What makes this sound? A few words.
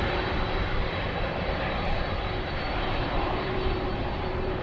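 jet engine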